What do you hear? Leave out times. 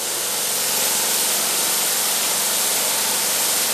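Pressure washer spraying a soapy rug: a steady hiss of high-pressure water, with a steady hum underneath.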